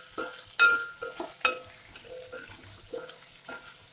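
Steel ladle clanking against the metal kadai while stirring shallots and garlic sautéing in hot oil, with a faint sizzle underneath. Several ringing clanks come in the first two seconds, the loudest about a second in, then the stirring goes quieter.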